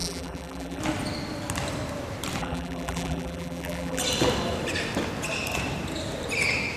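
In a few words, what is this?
basketball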